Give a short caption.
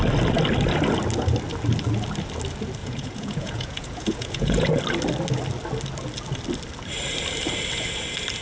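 Scuba diver breathing through a regulator underwater.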